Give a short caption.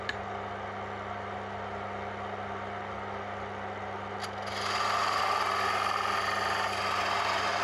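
Wood lathe's electric motor running with a steady hum while a hand chisel scrapes and cuts the spinning wooden chess-piece blank.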